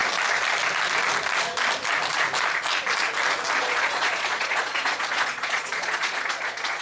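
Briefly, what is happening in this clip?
Crowd applauding, many hands clapping, which gradually dies away.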